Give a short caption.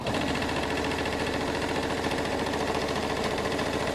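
Brother ST150HDH heavy-duty sewing machine stitching through three layers of leather with a fast, even run of needle strokes.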